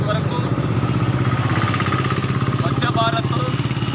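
A small engine running steadily with a low hum and a fast, even pulse, its note rising a little around the middle, with voices faintly over it.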